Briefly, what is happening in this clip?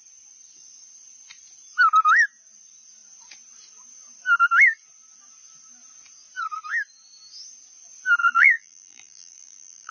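Scimitar babbler calling.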